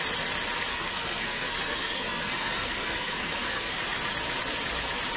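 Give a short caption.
Band sawmill running steadily as its blade saws through a mahogany log, a constant machine drone with a steady high whine over it.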